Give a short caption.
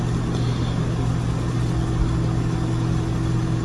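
A steady low electrical hum over a faint hiss.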